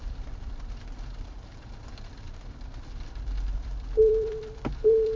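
Low rumble of a Tesla Model Y rolling slowly on wet pavement, then from about four seconds in two single-pitch Park Assist warning beeps about a second apart as the car closes on the curb, with a sharp click between them.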